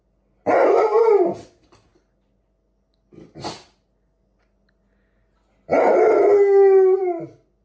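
Alaskan Malamute giving three howling barks: one of about a second, a short one around three and a half seconds in, and a longer one near the end that slides down in pitch. These are alarm calls at the sound of a window cleaner's ladders outside.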